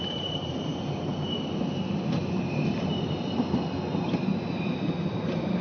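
Alstom Citadis low-floor tram rolling past, a steady rumble of wheels on rail with a thin high-pitched wheel squeal held over it as it takes a curve.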